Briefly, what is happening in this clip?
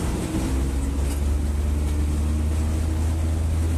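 Combine harvester running while it cuts wheat, heard from inside the cab: a loud, steady engine drone with machinery hum.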